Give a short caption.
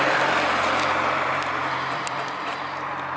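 A car passing close by.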